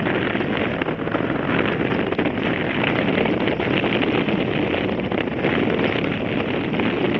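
Steady wind and road noise on the microphone of an action camera mounted outside the rear of a Toyota GT86 driving along a road, with no distinct engine note standing out.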